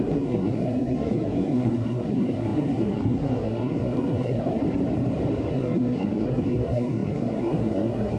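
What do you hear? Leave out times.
Steady, low roar of jet airliner cabin noise in flight, heard from a window seat beside the engine: engine and airflow noise at an even level throughout.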